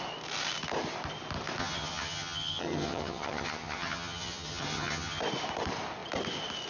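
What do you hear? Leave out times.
Aerial fireworks going off in a continuous barrage.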